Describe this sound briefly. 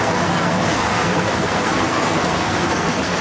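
4x4 game-drive vehicle fording shallow water: a steady rush and splash of water churned up along its side and wheels, over the low, steady hum of its engine.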